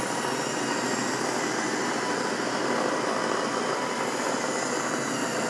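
Roomba robot vacuum running on carpet: a steady whirring noise from its motor and brushes, with a faint steady whine.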